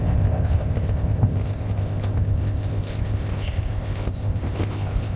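Scania OmniLink CL94UB city bus under way, heard from inside the passenger cabin: a steady low drone from the rear-mounted engine, with tyre hiss on the wet road and a few faint clicks.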